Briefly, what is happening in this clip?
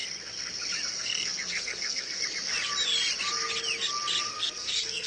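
Birds chirping and calling over a steady high drone of insects.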